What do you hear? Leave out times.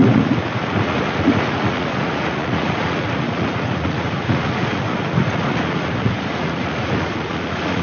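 Heavy rain drumming on a moving car's roof and windshield, heard inside the cabin, over the hiss of tyres on a flooded road.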